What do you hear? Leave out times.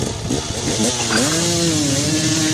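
Scooter engine starting and revving.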